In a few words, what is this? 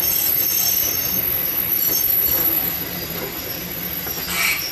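train wheels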